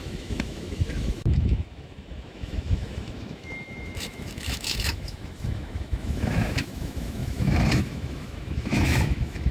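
Wind buffeting a phone's microphone outdoors, an uneven low rumble, with a few brief rustles and scrapes of handling; the loudest comes near the end.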